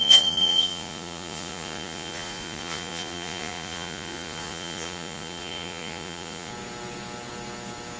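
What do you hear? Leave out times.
Steady electrical hum from the surge-test bench.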